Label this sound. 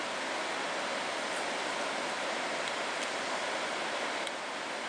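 stream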